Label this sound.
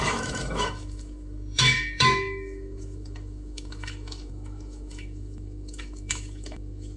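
spoon and pot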